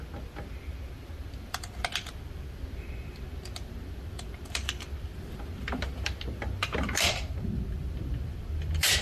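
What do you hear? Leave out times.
Cartridges being pressed one at a time into a Taurus G3 pistol magazine.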